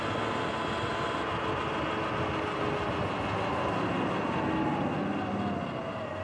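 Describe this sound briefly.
Sur-Ron electric dirt bike's motor whining steadily at speed.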